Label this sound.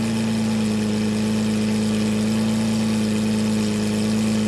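car engine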